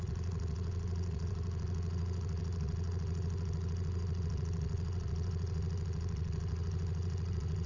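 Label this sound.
motorcycle exhaust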